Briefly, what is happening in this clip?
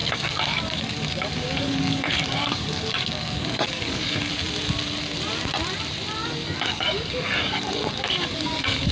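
Chopped garlic, sliced red onion and ginger frying in oil in an aluminium wok.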